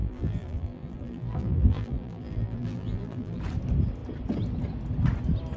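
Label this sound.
footsteps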